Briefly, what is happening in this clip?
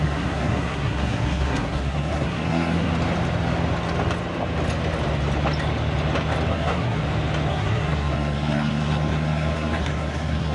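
Rock crawler's engine running steadily at low revs as the rig crawls over rocks, with a few sharp clicks and knocks.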